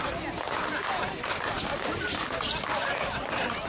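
A paddleball rally: several sharp pops as the ball is struck by solid paddles and rebounds off the wall, with players' quick footsteps on the court, under voices talking.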